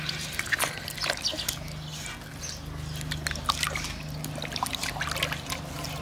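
Water sloshing and trickling in a steel basin as hands rub and wash a whole tilapia, with many small wet splashes and clicks, over a steady low hum.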